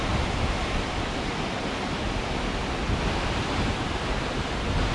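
Steady rushing of the Peričnik waterfall, with wind buffeting the microphone.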